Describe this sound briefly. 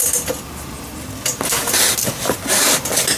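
Leather lace drawn through the lace holes of a Rawlings baseball glove with a lacing needle: irregular rustles, scrapes and light clicks of needle and leather, with a few sharper hissing pulls on the lace.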